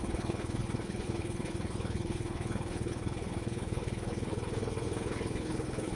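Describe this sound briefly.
Engine of a motorized outrigger boat (bangka) running steadily under way: a loud, even drone with a fast regular firing pulse.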